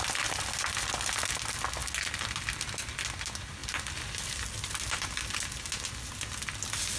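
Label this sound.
sizzling food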